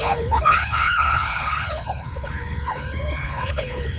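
A young girl crying: a loud, harsh wail about a second in, then a long, drawn-out cry.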